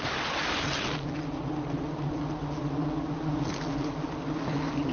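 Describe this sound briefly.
A swarm of honeybees buzzing steadily around an opened wild hive.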